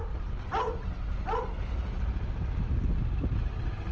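Wind rumbling on the microphone of a moving golf cart. Three short, loud calls, each falling in pitch, come in the first two seconds.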